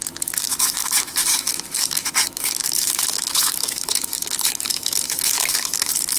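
Foil wrapper of a baseball card pack crinkling and crackling as hands peel it open along its sealed seam, a continuous irregular crackle.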